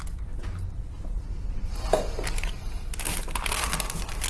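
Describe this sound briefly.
Small clicks and taps of phone parts being handled on a workbench.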